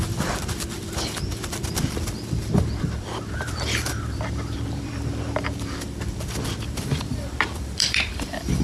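A puppy nosing and moving around a small wooden box on grass, making soft scuffs and small clicks over a faint steady low hum. Near the end come a few sharp clicks, the loudest sounds.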